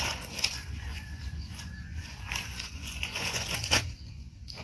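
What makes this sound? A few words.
diaper packaging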